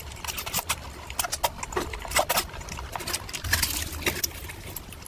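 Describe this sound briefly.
Close-miked chewing and wet mouth smacking as curried meat is eaten by hand, with many small sticky clicks and a few louder stretches of squelchy chewing.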